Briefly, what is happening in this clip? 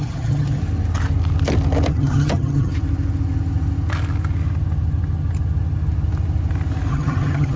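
Chrysler 300's engine idling steadily.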